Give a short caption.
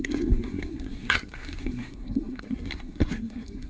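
Scuba regulator exhalations recorded underwater.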